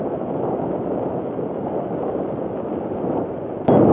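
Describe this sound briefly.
Steady rush of wind over the microphone in flight.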